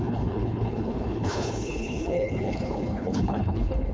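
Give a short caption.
Osaka Metro 22 series subway train running through a tunnel, heard from inside the car: a steady low rumble of wheels on rail.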